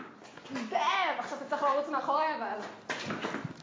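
High-pitched excited vocal exclamations without clear words, rising and falling in pitch, followed by a few short sharp knocks near the end.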